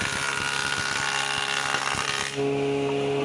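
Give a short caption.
Surface planer (jointer) running with a steady hum while a bowed board is fed over the cutter block to plane it straight.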